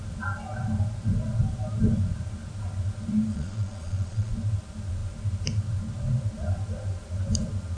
Recording from contact mic attached to metal support structure of lighthouse catwalk. Catwalk allowed lighthouse keeper access to lighthouse in high waves.
Michigan, United States